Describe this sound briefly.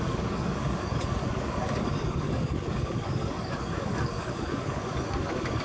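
Steady low rumble with a hiss over it from a street-side deep-frying station: a gas burner under a wok of hot oil as fritters fry and are lifted out with a wire-mesh strainer.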